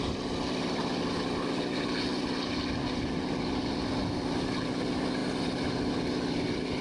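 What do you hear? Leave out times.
Diesel locomotive hauling a passenger train, its engine droning steadily over a constant rush of wheel and air noise, heard from an open carriage window.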